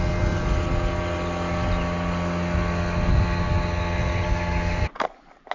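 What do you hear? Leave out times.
A motorboat engine runs steadily as the boat passes close by.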